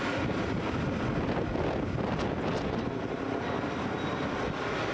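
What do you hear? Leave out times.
Boeing B-17 Flying Fortress's four Wright Cyclone radial engines running steadily in flight.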